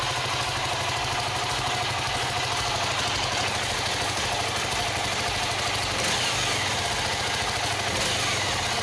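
Yezdi Scrambler's 334cc single-cylinder, air- and oil-cooled engine idling steadily, heard close to its exhaust.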